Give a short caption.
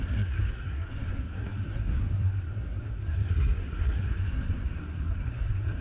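Wind buffeting the microphone as a steady low rumble.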